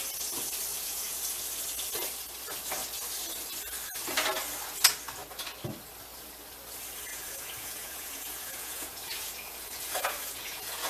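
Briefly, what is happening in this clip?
Ground beef frying in a pan.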